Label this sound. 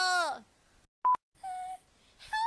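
voice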